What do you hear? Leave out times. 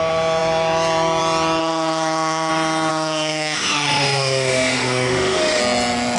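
Evo 35 engine of a Hangar 9 P-47 model airplane running in flight.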